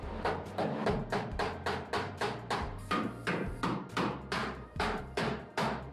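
Hammer blows on the rusted sheet-metal front end of a Ford Mustang, about three or four strikes a second, each with a short metallic ring, as the rotted front structure is beaten loose for removal.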